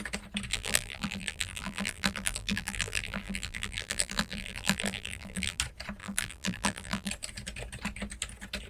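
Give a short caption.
Fast typing on a modded CIY Tester68 keyboard fitted with stock Haimu X Geonworks Red silent linear switches, damped by a silicone plate dampener and bottom foam. The keystrokes come in a dense run.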